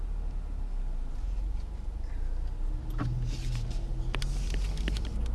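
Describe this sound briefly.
Cabin noise of a Nissan 370Z being driven: a steady low rumble from its V6 engine and the road.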